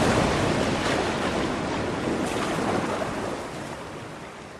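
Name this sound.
ocean waves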